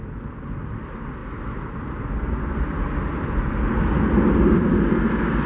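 Boeing 737-700's CFM56-7B turbofan engines at takeoff thrust as the jet lifts off and climbs out, a steady jet rumble growing louder.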